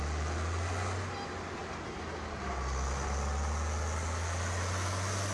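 Tractor engine running with a deep, steady drone that eases off for a second or so and then picks up again.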